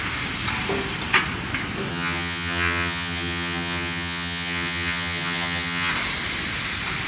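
Steam hissing steadily from a leaking fitting on a South Maitland Railways 10 class steam tank locomotive, with a few sharp clicks, the loudest nearly one and a half seconds in and another near the end.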